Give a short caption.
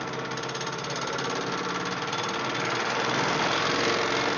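DeWalt DW788 scroll saw running as its speed is turned up.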